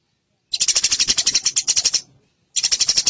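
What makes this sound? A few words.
sparrow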